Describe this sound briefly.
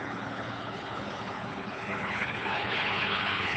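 Road noise from a moving vehicle.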